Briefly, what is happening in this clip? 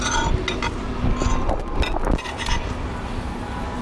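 A metal spoon clinking and scraping against a plate in a series of irregular clicks while someone eats, over a steady low background hum.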